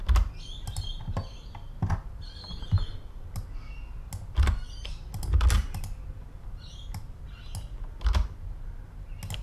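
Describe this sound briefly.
Computer keyboard keys pressed at irregular intervals for Blender shortcuts, single clicks and taps with a few louder strokes, over a low steady hum.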